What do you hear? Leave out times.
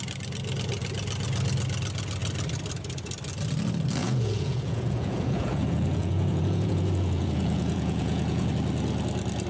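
Classic cars and hot rods driving past one after another, their engines running loud and revving up several times as each pulls by.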